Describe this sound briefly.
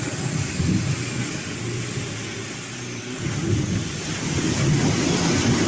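Nissan Patrol Y61's ZD30 turbodiesel engine revving hard under load, its note rising and falling again and again as the big off-road tyres spin and scrabble on loose rock and mud.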